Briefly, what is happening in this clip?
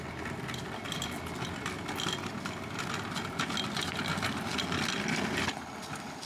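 Outdoor street noise: a steady rumble of small kick-scooter wheels rolling on rough asphalt, with scattered clicks and taps of the scooter and footsteps.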